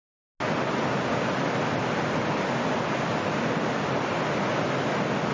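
Waterfall: a loud, steady rush of falling water that starts suddenly under half a second in and cuts off abruptly near the end.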